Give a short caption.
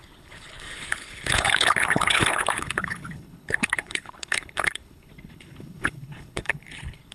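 Water splashing and gurgling around a mask-mounted camera in an underwater housing as a spearfisher enters the sea from an inflatable boat and swims underwater. The sound comes as irregular loud bursts of splashing and bubbling.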